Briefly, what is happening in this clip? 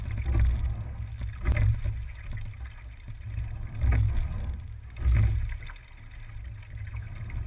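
A single scull being rowed.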